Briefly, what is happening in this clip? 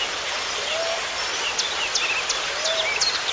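Several birds singing over a steady hiss: runs of quick, high-pitched notes come and go.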